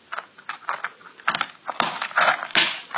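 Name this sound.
handling noise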